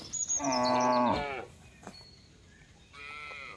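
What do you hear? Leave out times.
Cattle mooing.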